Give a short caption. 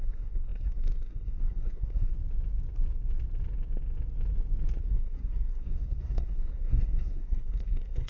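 Steady low rumble of a car driving on a snow-packed road, heard from inside the cabin: tyre and road noise with the engine underneath.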